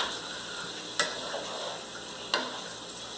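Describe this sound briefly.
Vegetables sizzling in a speckled nonstick skillet while a wooden spoon stirs and scrapes them.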